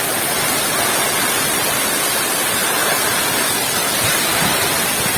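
Steady rushing of a tall waterfall plunging onto rocks, mixed with a rocky stream flowing over stones.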